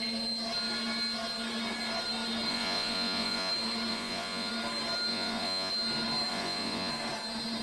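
Prepared electric guitars played through effects pedals and amplifiers in a dense, steady noise drone. A held high whistling tone and a low hum run underneath.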